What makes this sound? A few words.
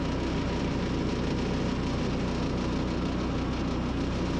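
sawmill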